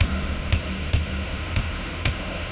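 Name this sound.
knife chopping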